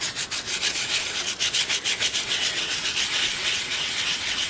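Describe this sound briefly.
Hand sanding of dried spackling filler on a doll's head.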